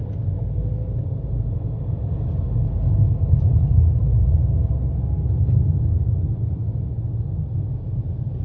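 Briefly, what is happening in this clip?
Steady low rumble of a car's engine and tyres on the road, heard from inside the moving car.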